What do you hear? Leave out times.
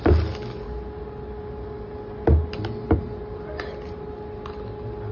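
Handling noise: a hair dryer, its coiled cord and its plastic nozzle and diffuser attachments being picked up and set down on a cardboard box.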